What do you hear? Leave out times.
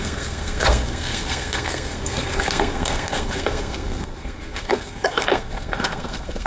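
Hands working a rubber intake boot and pipe into a dirt bike's plastic airbox.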